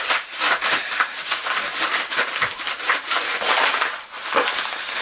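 Packaging being handled by hand, rustling and crinkling in a dense run of small crackles and scrapes, with a sharper click a little over four seconds in.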